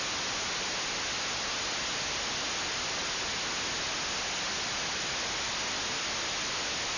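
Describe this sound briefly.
Loud, steady static hiss from an analog FPV video receiver that has lost the drone's video signal.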